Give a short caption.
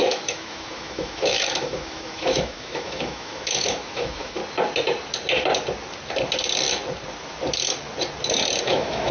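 Hand ratchet clicking in short irregular runs as the tie rod end nut is run down on a Corvette C6 rear knuckle.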